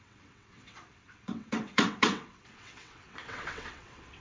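Upholsterer's hammer tapping a tack through heavy jute burlap into a wooden seat frame: four quick blows about one and a half seconds in, the last two loudest, followed by a softer rustle of the cloth.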